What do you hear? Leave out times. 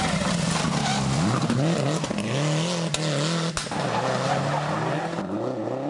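Subaru Impreza N4 rally car's turbocharged flat-four revving hard, its pitch rising and falling over and over as the driver works the throttle and gears through a tight corner.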